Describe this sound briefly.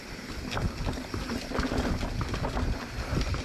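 Mountain bike riding down a rough singletrack trail.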